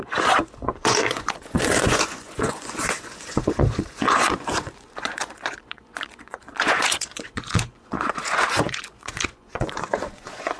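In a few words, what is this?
plastic wrapping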